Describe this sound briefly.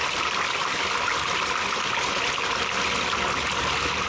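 Small stream flowing over rocks: a steady, even rush of water.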